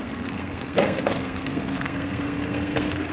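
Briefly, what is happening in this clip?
Gritty crunching and crackling of a de Havilland Tiger Moth biplane being pushed out of its hangar on its wheels over concrete, with a few sharp knocks. A faint steady hum slowly rises in pitch in the background.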